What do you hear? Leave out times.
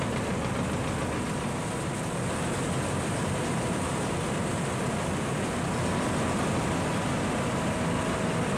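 2012 John Deere S660 STS combine's diesel engine and machinery running steadily.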